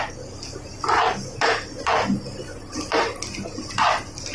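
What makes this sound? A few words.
spatula stirring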